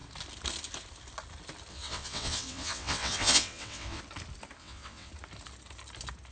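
Bicycle tyres rolling over dirt, dry leaf litter and loose rock on a rocky trail, with irregular crunches, clicks and knocks. The sharpest knock comes a little past the middle.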